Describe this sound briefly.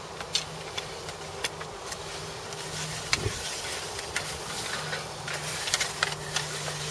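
A low mechanical hum that comes and goes, under scattered light clicks and ticks.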